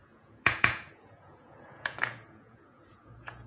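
A metal spoon clinking against a glass mixing bowl as salt is spooned into flour. There are two sharp clinks about half a second in, then a few lighter taps.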